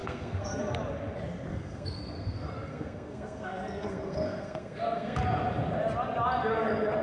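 Sounds of a basketball game in a gym hall: a basketball bouncing on the hardwood floor, short high sneaker squeaks scattered throughout, and voices of players and spectators, which grow louder about four and a half seconds in.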